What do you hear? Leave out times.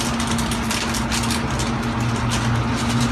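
Small electric exhaust fan running with a steady low hum and a faint even hiss.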